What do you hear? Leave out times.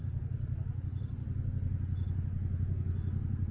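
A motorcycle engine idling, a steady low rumble.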